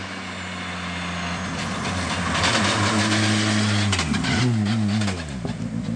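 Skoda Fabia R5 rally car's turbocharged 1.6-litre four-cylinder engine at high revs, getting louder as the car approaches at speed, with sharp crackles as it passes close by. The engine note falls steeply twice, then the sound drops away as the car moves off.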